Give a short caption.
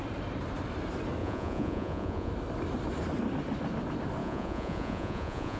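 Autorack freight cars rolling past close by: a steady, loud rumble and clatter of steel wheels on the rails, with faint wavering high-pitched tones coming and going.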